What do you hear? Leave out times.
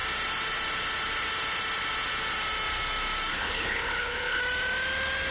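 Electric motor and rotor whine of an MJX F45 RC helicopter in flight, heard close up through its on-board camera. It is a high, steady whine whose pitch rises and falls as the motor speeds up and slows.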